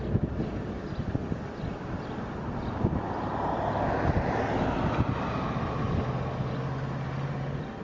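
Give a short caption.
Heavy trucks driving past on a rough, broken road with their diesel engines running, their bodies rattling and banging over the bumps.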